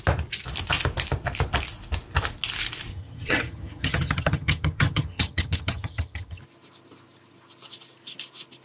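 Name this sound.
food preparation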